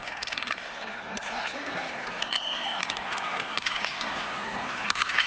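Biathlon shooting-range ambience: steady crowd noise with a scatter of sharp cracks from small-bore biathlon rifles fired by several athletes at the standing shooting stage, and faint distant voices.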